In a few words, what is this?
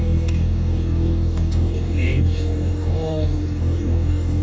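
car engine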